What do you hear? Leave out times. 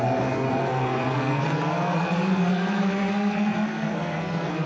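A pack of quarter-scale R/C oval race cars running flat out. Their small two-stroke engines make a shrill, overlapping buzz, several pitches rising and falling as the cars come through the turn and down the straight.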